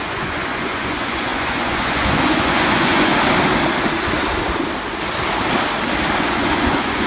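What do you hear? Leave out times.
Small waves breaking on a sandy beach and washing up the shore.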